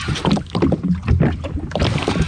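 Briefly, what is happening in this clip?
Water slapping against a jet ski's hull, with irregular knocks and rattles from the craft and fishing gear.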